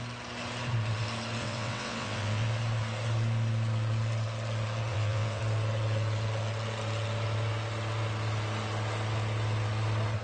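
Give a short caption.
Oliver Super 77 tractor's six-cylinder engine running steadily under load as it pulls a weight-transfer sled.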